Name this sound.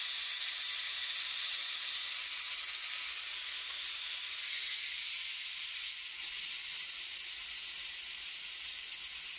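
burger sizzling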